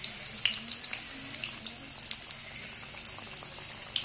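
Samosas deep-frying in a kadai of hot oil on a low flame: faint, irregular crackling and popping of the oil.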